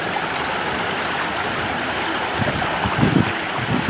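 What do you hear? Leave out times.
Steady rush of water flowing through concrete hatchery raceways and spilling over their screens.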